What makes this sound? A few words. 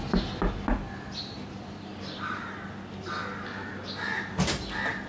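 door knock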